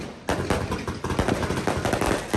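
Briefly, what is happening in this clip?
Fireworks going off.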